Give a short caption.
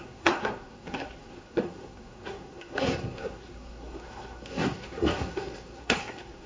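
Power supply cables and plastic connectors being handled and pushed into place inside a desktop PC case while the main power connector is refitted: scattered clicks and knocks.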